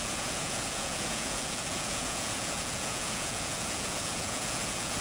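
Monsoon-swollen river water pouring over a waterfall, a steady rush of water with no breaks.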